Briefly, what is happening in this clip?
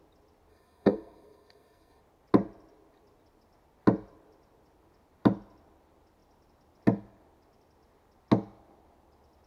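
Axe blows biting into a peeled log, a sharp knock with each stroke.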